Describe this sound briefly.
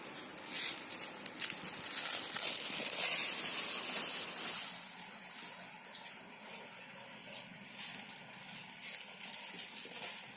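Crinkling and tearing of metallic foil gift wrap and cellophane as a present is unwrapped by hand, in irregular rustling surges.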